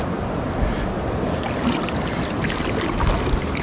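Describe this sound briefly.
Wind on the microphone and lake water lapping.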